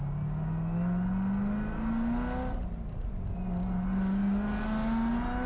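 2016 Corvette Z06's supercharged V8, heard from inside the cabin, pulling hard under acceleration with its pitch rising steadily. It drops once about three seconds in at a gear change, then climbs again.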